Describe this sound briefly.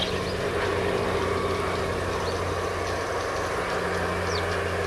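G-scale garden railway model trains running.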